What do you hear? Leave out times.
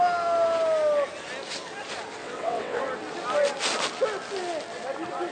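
Voices.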